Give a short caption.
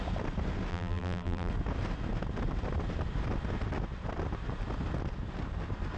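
Steady wind rush buffeting the microphone of a motorcycle at freeway speed, with the 2016 Honda CB500X's engine and tyre noise under it.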